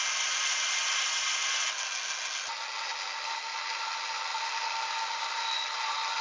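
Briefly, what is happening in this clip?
Amadeal BL290VF-type bench lathe running and turning a steel toolpost stud with a light finishing cut.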